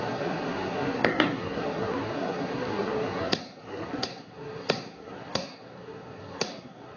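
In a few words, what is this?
hammer on anvil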